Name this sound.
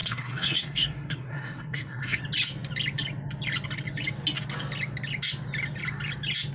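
budgerigar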